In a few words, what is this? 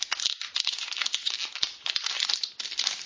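card pack wrapper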